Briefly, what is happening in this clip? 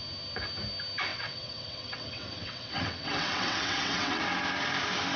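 Cordless drill boring a hinge-cup hole into a laminated cabinet door. A few light clicks and knocks as the bit is set on the mark.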